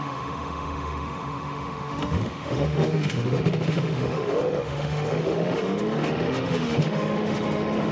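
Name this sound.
car engine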